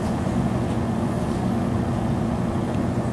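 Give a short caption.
Steady low background hum of the room, several low tones held unchanged.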